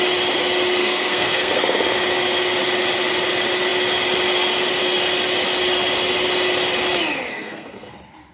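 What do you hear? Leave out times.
Electric hand beater whipping cream in a bowl, its motor running at one steady speed.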